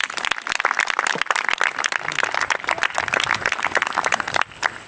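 Small crowd of spectators applauding with dense, uneven hand clapping that cuts off suddenly near the end.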